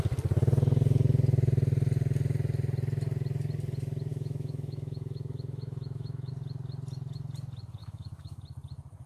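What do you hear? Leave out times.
A small engine of a passing vehicle runs with a steady drone.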